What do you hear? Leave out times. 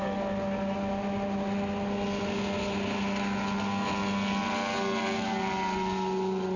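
Outboard racing boat engine running hard at speed: a loud, steady engine drone whose pitch shifts only slightly.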